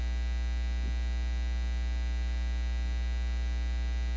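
Steady electrical mains hum carried on the recording: a loud, low, unchanging drone with many evenly spaced overtones.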